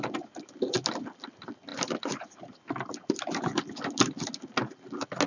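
Rolled paper weaving tubes rustling and clicking as they are worked by hand in and out of the paper-tube stakes of a basket. The sound is an irregular run of quick scratchy ticks and rustles.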